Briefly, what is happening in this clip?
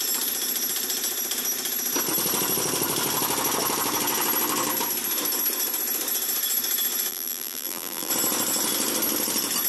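Hydraulic breaker on a John Deere 50D compact excavator hammering concrete: the chisel pounds rapidly and without a break, with the machine's engine running under it.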